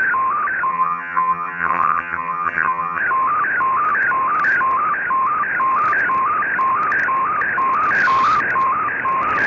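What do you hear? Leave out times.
Shortwave radio picture transmission received on an Icom IC-R8600: a fast, evenly repeating warble of tones over a steady low tone, one sweep per scan line, as a picture is decoded line by line, over light receiver hiss.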